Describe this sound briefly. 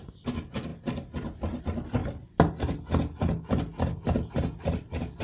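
A zırh, a long Hatay mincing knife, chopping parsley and red peppers on a wooden board in rapid, even knocks.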